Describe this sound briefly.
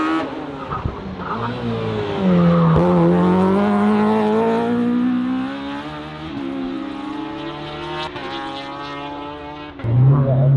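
Hillclimb race car engines at full throttle, one car after another, each pitch rising through a gear and dropping sharply at the upshift.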